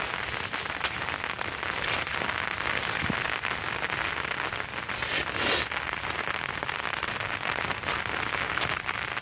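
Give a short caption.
Steady rain pattering on a pond's surface and the wet grassy bank, a dense crackle of small drops.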